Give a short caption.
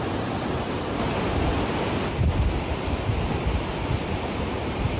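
Steady heavy rain falling, a dense even hiss.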